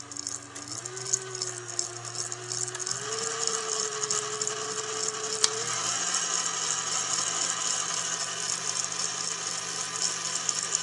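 GE stand mixer's motor and planetary gearbox running without a load on freshly packed grease, its whine stepping up in pitch twice as the speed is raised, then settling to a lower steady hum after a click about five and a half seconds in. Under it a fast chicka-chicka chatter, which the owners put down to the new grease squishing around in the gearcase.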